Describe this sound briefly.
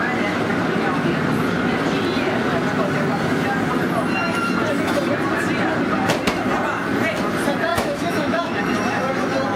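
Electric noodle-rolling machine running with a steady rumble and hum, with several people talking over it.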